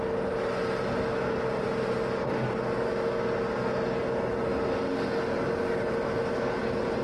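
Diesel engines of a CAT excavator and crawler dozers running at a construction site while they work the overturned end-dump trailer, with a steady high whine throughout. A single clank comes about two seconds in.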